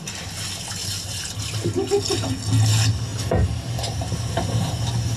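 Flour poured from a large steel bowl onto a steel table, a soft rushing pour, with one sharp knock about three seconds in.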